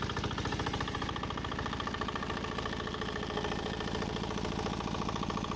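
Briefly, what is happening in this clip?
Changfa single-cylinder diesel engine running steadily, driving a water pump, its firing strokes fast and even.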